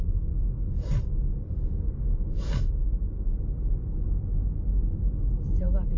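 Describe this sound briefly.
Steady low road and engine rumble inside a moving car's cabin.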